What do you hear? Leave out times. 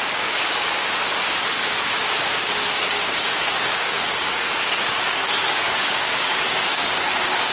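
Steady rain falling, an even hiss with scattered short ticks.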